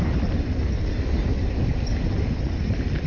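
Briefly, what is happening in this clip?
Mountain bike riding down a dirt singletrack: tyres rumbling over the rough trail, the bike rattling, and wind on the microphone.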